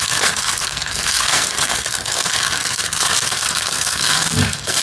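Thin clear plastic bags around model-kit parts runners being crinkled and handled, a continuous crackle with sharper crackles about half a second and one and a half seconds in.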